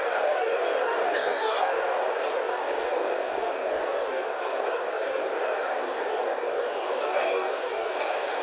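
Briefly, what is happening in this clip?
Indistinct crowd chatter, steady throughout.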